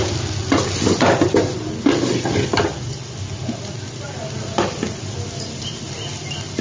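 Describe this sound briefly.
Drumstick pieces and vegetables sizzling in oil in an aluminium pot while being stirred and scraped with a wooden spatula.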